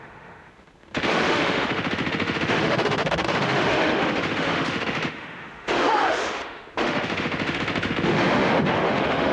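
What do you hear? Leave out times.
Sustained battle gunfire, with machine-gun fire in long continuous bursts.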